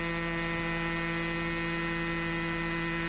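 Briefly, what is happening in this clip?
Airstar Mongoose RC helicopter's motor and rotor running with a loud, steady whine, heard close up from on board.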